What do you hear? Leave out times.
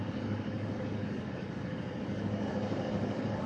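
EMD GP9 diesel locomotive's two-stroke engine droning as it pulls a freight train of covered hoppers past, growing gradually louder as it approaches.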